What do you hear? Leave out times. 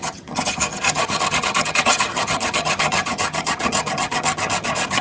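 Rapid back-and-forth hand sanding with a small strip of abrasive paper on a hollow 14kt gold bangle held on a wooden bench pin, with a few short pauses between runs of strokes.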